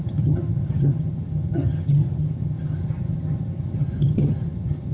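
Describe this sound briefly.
Bare feet and hands thumping against the painted walls of a narrow hallway as a child climbs up between them: about half a dozen separate dull thumps.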